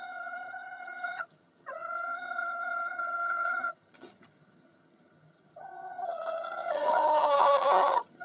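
Hen in a straw nest box giving long, drawn-out calls of about two seconds each, with short pauses between, typical of a hen's nest-seeking call. The third call breaks into a louder, rougher squawk near the end.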